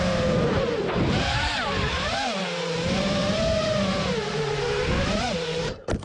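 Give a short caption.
FPV quadcopter's brushless motors whining, the pitch rising and falling as the throttle changes.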